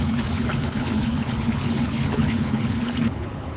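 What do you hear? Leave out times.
Breaded chicken cutlets deep-frying in hot oil: a dense, steady sizzle and crackle of bubbling oil over a low hum.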